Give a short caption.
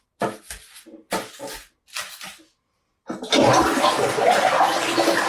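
Toilet brush scrubbing the bowl in short, irregular strokes with pauses between them.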